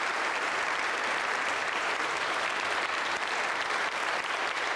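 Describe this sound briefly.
Audience applauding: dense clapping that breaks out suddenly from quiet and holds steady.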